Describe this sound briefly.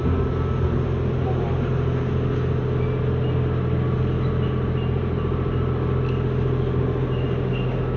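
A steady engine hum from idling machinery, with a few sharp knocks of concrete paving stones being set by hand.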